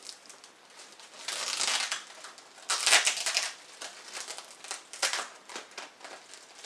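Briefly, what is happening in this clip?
Clear plastic packing crinkling and rustling as it is pulled out of a cardboard box and handled, in irregular bursts.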